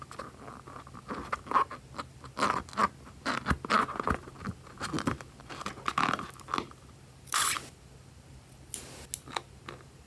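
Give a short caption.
Hands handling and squeezing a slime-filled rubber balloon: irregular crackling and clicking.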